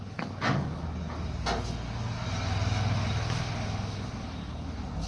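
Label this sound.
knocks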